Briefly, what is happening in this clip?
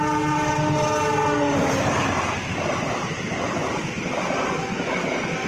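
Indonesian KAI diesel locomotive drawing closer, its low rumble growing louder.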